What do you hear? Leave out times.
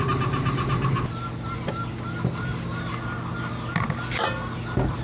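Knife and metal spoon working a raw pumpkin on a wooden board: a few sharp knocks and scrapes.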